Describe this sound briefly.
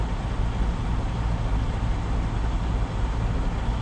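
Semi-truck's diesel engine running while driving, heard from the cab with steady road noise.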